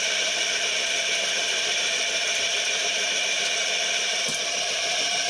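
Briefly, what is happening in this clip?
Briquette extruder running steadily under load, its 5 hp electric motor driving the press as a briquette is pushed out of the nozzle. The noise is loud and constant, a mechanical hum with several held whining tones.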